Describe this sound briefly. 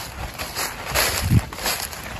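Footsteps crunching through deep, dry fallen-leaf litter at a walking pace, each step a rustle of dry leaves.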